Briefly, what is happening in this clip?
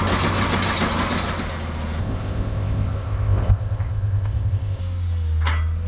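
A farm tractor's diesel engine running steadily with a lot of clatter.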